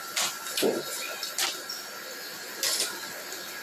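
A few faint, scattered taps and clicks from a cat climbing and pawing at the bars of a clothes drying rack hung with clothespins.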